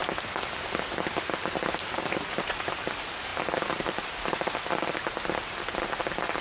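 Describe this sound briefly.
Steady rain falling, with many sharp, close drop hits over a constant hiss.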